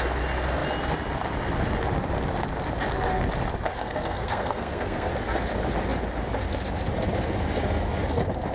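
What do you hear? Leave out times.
Loaded Volvo FH16 500 hp log truck and trailer descending a steep gravel track: a steady heavy rumble and rattle from the trailer, with its tyres rolling over gravel and the engine running beneath.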